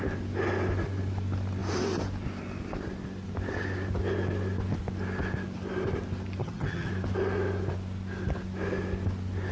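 A hiker breathing hard and rhythmically while walking, with soft puffs about once or twice a second and faint footfalls. A faint steady low hum runs underneath.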